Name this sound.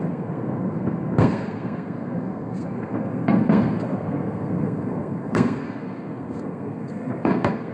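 fireworks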